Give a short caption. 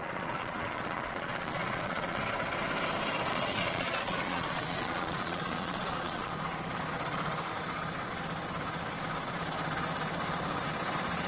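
Gmade GS02F Buffalo RC scale truck driving: its electric motor and gearbox whine steadily, the pitch shifting a little with throttle, over the rustle of its tyres on dirt.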